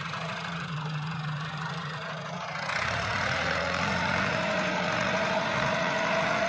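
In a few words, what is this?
tractor engine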